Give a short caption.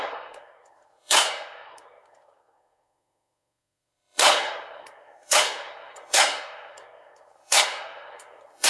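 AR-15 rifle fired one round at a time.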